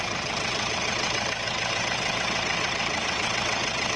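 Hyundai Accent's four-cylinder common-rail diesel engine idling with a steady, fast diesel clatter, heard close up under the open bonnet.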